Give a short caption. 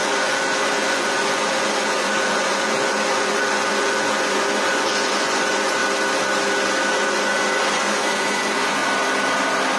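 Tecnolegno TGL 640 edge-banding machine running, its electric motors making a steady whine with several constant tones.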